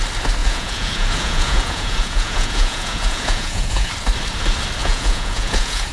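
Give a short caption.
Wind buffeting the camera's microphone in constant rapid gusts, with a deep rumble, over the rush and slap of choppy water under a windsurf board under sail.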